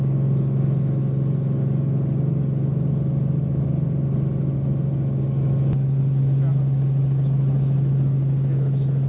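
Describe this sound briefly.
Helicopter cabin noise in flight.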